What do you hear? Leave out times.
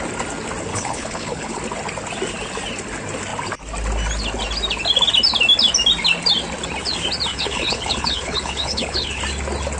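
Kecial kuning (a yellow white-eye) chattering in repeated bouts of rapid, high, scratchy notes, with a few short clear whistled notes between bouts: a busy bird-lure (pikat) recording.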